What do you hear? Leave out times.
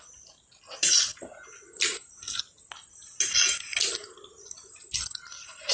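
Person eating instant noodles with a fork: irregular, short slurps and chewing smacks, with now and then a light clink of the fork on the plate.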